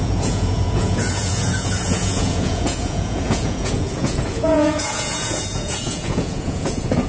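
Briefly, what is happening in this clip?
EMD WDP4D diesel-electric locomotive's two-stroke V16 engine humming steadily as it hauls a passenger train, heard together with the clatter and rushing noise of the moving coaches.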